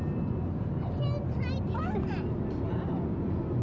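Steady low rumble of road and engine noise heard from inside a moving car's cabin. A voice cuts in briefly a little over a second in.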